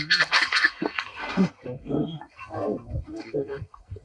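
Macaques calling at close range: a harsh, noisy call in the first second, then a run of short, choppy grunts and squeaks.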